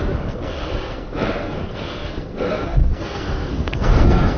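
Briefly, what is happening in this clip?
Skis hissing and scraping through snow in a run of turns, with wind rushing over the microphone.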